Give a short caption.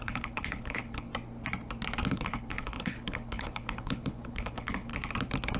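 Steady, fast typing on a JamesDonkey RS2 98-layout gasket-mount mechanical keyboard fitted with linear switches: a dense run of keystroke clacks with a few brief pauses.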